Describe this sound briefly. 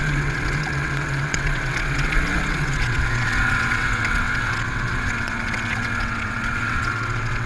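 Snowmobile engine running under load while ploughing through deep powder snow, its revs rising and falling again and again.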